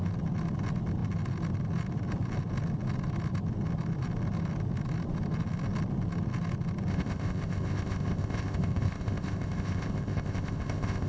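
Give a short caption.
Steady cabin noise inside a Boeing 777-300ER in its climb: an even, deep drone of the GE90-115B engines and the airflow over the fuselage, unchanging throughout.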